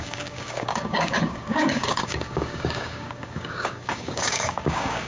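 Stainless steel padlock being handled and clamped into a small bench vise with padded jaws: scattered metal clicks and knocks with rustling of the padding, loudest about one and a half seconds in and near the end.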